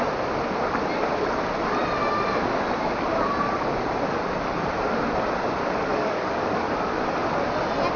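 River water rushing steadily over a rock ledge and through shallow rapids.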